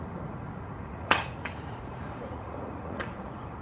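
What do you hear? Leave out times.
Golf clubs striking balls: three sharp cracks at irregular intervals.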